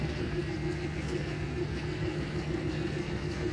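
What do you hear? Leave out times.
Locomotive engine running steadily, heard from inside the cab: a constant low hum with two steady low tones. Voices speak briefly a few times.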